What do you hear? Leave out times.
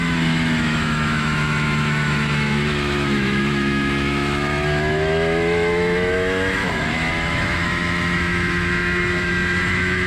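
Ducati sport bike engine heard from on board at track speed.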